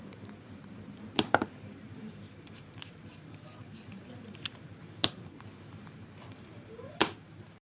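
Sharp little clicks and taps of a pen-style green laser pointer and its metal cap being handled, half a dozen scattered through, the loudest near the end; the sound cuts off suddenly just before the end.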